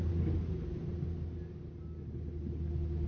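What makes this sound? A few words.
excavator engine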